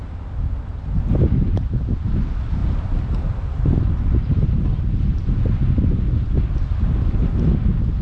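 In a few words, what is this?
wind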